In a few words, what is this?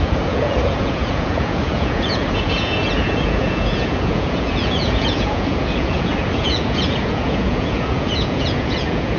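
birds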